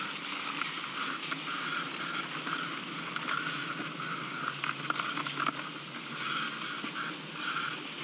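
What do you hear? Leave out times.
Garden hose spray nozzle spraying water onto live crawdads in a plastic basket, a steady hiss of spray with water splashing and dripping as the crawdads are rinsed clean of mud.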